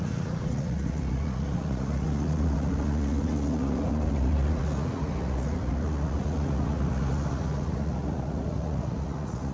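A motor vehicle's engine running with road noise, the low hum swelling to about four and a half seconds in and then easing off.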